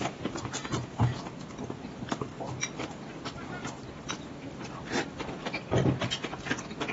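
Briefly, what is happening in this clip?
A person chewing and eating at close range: many small wet mouth clicks and soft crunches throughout.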